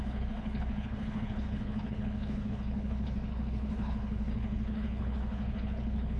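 Semi truck's diesel engine running steadily at low idle, heard from inside the cab, as the rig creeps backward toward a dock.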